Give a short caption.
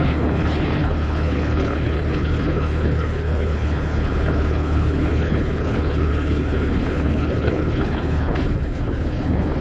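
Quad bike (ATV) engine running steadily under way.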